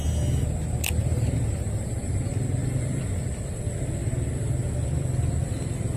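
Steady low rumble with one short, sharp sound about a second in as a baitcasting rod is cast.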